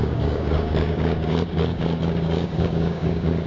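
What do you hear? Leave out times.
Valmet tractor's diesel engine running steadily under load as it pulls a weight-transfer sled down the track.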